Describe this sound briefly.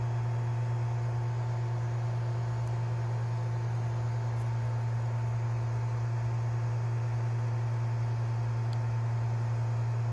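Creality Ender 3D printer running steadily as it extrudes filament through the heated hot end: an even low hum with fan hiss and a faint steady whine over it.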